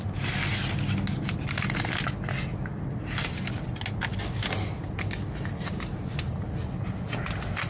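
Paper seed packets rustling and crinkling as seeds are handled and picked over in a plastic tray, with many small scattered clicks and ticks.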